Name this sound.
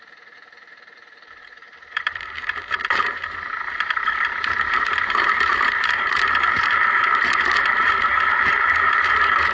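bicycle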